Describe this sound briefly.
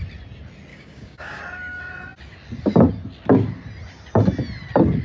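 A flock of birds calling, many short overlapping cries over a low rumble.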